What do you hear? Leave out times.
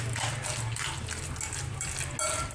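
A metal fork stirring an egg into mashed tofu in a glass bowl.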